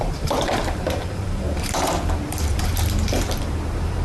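Light clicks and knocks of small plastic toy balls being batted and chased by a kitten, with the loudest knock about two seconds in and a quick run of lighter clicks after it.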